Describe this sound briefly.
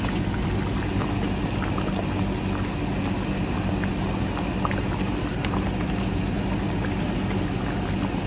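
Pork chops simmering in onion gravy in a skillet, under a steady low hum and hiss, with a few faint clicks of tongs against the pan.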